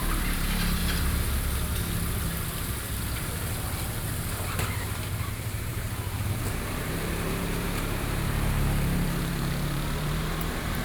Fengjia Rd., Ruifang Dist., New Taipei City - in a small alley
Traffic Sound, in a small alley
Sony PCM D50+ Soundman OKM II
5 June, 14:30